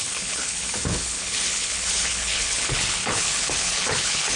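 Minced meat sizzling as it fries in a frying pan with onions and tomato paste. A wooden spatula knocks and scrapes against the pan as the meat is broken up, once early and then in quick knocks over the second half.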